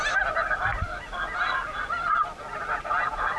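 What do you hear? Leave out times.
Snow geese calling: a continuous chorus of many overlapping honks.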